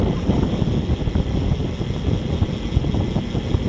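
Steady wind buffeting the microphone of a camera moving on a road bicycle at about 24 mph, a loud low rumble of rushing air.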